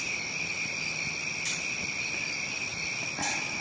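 Crickets chirping in a steady, continuous high-pitched trill, with a faint rustle about three and a half seconds in.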